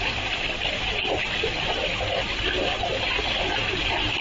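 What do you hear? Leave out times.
Water trickling and dribbling steadily into a small garden pond, under a constant high hiss.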